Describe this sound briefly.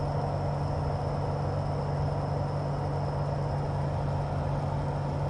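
Steady drone of a Sonex Waiex's Corvair 3.0 air-cooled flat-six engine and propeller in level cruise, heard from inside the cockpit with wind noise. A thin high whine runs steadily over it.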